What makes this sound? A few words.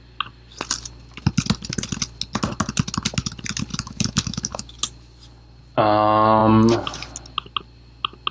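keyboard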